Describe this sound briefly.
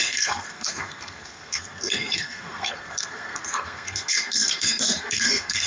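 Metal forks clinking and scraping on plates as noodles are twirled and lifted, mixed with short bursts of slurping and chewing as mouthfuls of spicy instant noodles are eaten, in an irregular run of clicks and quick hisses.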